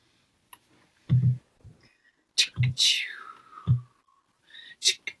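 Short breathy, whispered vocal noises, a couple of them sliding down in pitch, with a few brief low sounds in between, heard over a video call.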